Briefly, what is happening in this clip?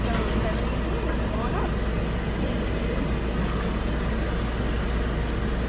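Steady low rumble of a car idling, heard from inside the cabin, with faint voices in the background.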